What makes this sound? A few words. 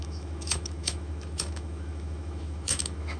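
clicks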